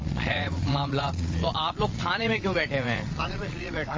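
A man speaking Hindi close to the microphone, over a steady low rumble of background noise.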